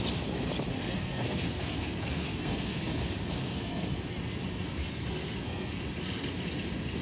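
Freight train of open-top hopper cars rolling past close by: a steady noise of steel wheels on the rails, with a few faint clicks.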